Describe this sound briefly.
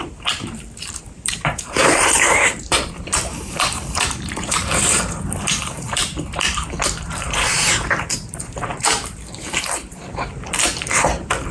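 Close-up eating sounds of a person chewing and biting chicken and rice in gravy: wet mouth noises made of many sharp, irregular clicks.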